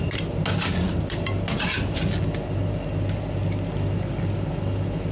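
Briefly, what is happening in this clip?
Metal spatulas chopping and scraping rolled-ice-cream mixture on a stainless-steel cold plate. They go in clusters of sharp taps and scrapes with short pauses between, over a steady low hum.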